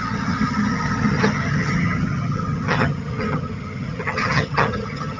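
Sany SY55C mini excavator's diesel engine running steadily at a low, even hum. Several short sharp clicks come between about two and a half and four and a half seconds in, the loudest near the end.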